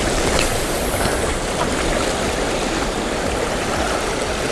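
Sea water washing and lapping steadily around shoreline rocks. About half a second in, a sharp click and a brief high swish come as a lure is cast out on a spinning rod.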